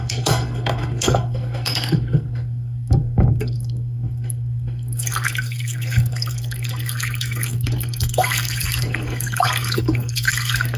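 Chicken broth pouring from a carton into an empty pot, a steady splashing stream that starts about halfway through, after a few sharp clicks and knocks of handling.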